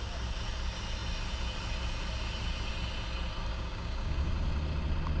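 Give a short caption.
Fiat ALn 663 diesel railcar idling steadily with a low engine rumble.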